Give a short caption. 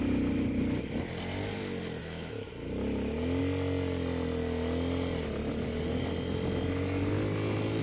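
Beker Cross 150cc motorcycle's single-cylinder engine running under way, heard from the saddle over a steady hiss.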